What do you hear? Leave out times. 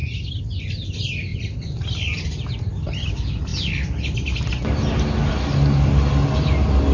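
A flock of Muscovy ducklings peeping.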